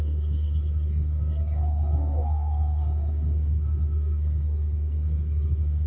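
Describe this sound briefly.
Steady low rumble outdoors, with a few faint bird calls.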